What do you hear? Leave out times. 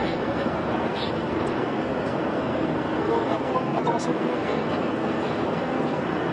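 Steady airliner cabin noise, an even rushing hum, with voices talking over it.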